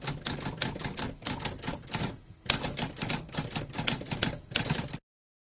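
Typewriter keys clacking in a rapid, irregular run, with a brief pause midway, then stopping suddenly near the end.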